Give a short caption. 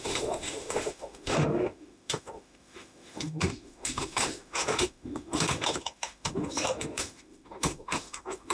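Irregular run of small clicks, snaps and knocks of plastic clips, connectors and metal brackets being worked on a Mercedes-Benz W213 wide cockpit display's metal back housing by hand and with a screwdriver during dismantling.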